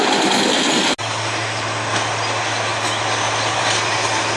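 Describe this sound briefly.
Bord na Móna 3 ft gauge diesel peat trains running, with locomotive and wagon wheel noise on the rails.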